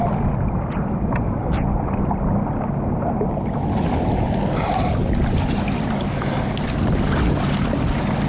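Sea kayak paddling in calm water: paddle strokes splashing and water running along the hull, over steady wind rumble on the microphone. The watery hiss grows fuller about three and a half seconds in.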